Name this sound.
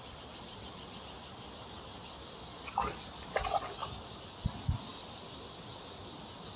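insects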